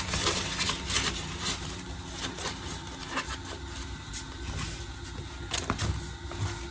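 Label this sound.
fabric rustling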